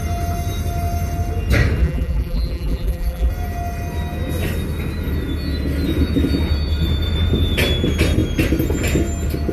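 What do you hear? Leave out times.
Slow-moving freight train of covered hopper cars passing close by, with a steady low diesel locomotive rumble and a thin high wheel squeal that stops and starts.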